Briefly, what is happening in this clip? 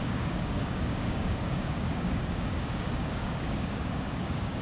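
Steady noise of ocean surf breaking on the beach, with wind rumbling on the microphone.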